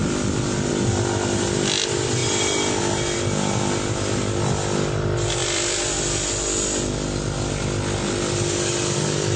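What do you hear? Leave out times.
Polishing machine running with a steady motor hum, its spinning wheel giving a high hiss that comes and goes as a brass shower mixer body is pressed against it and turned by hand.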